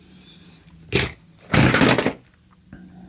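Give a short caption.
Small clicks and handling noise from soldering tools and a solder spool at a tube amp chassis, over a faint low hum.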